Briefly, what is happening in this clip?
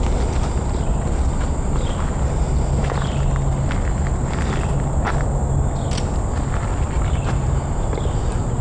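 Footsteps and movement through the forest floor, with low rumbling handling noise.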